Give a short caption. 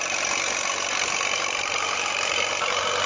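Allis-Chalmers WD tractor's four-cylinder engine running steadily under load as it pulls a two-furrow plough through the soil, with a few abrupt shifts in tone.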